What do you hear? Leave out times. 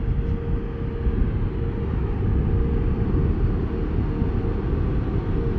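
Wind rushing over a GoPro's microphone and bicycle tyres rumbling on pavement while riding, with a steady hum underneath; the noise slowly grows louder as the bike picks up speed.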